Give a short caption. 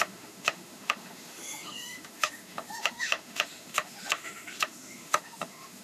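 Kitchen knife knocking on a wooden chopping board in short, sharp, irregular taps as small red onions are sliced by hand.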